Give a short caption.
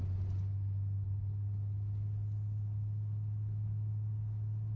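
1972 Pontiac Grand Prix's V8 engine running while cruising, heard from inside the car with the roof open: a steady low drone with road noise.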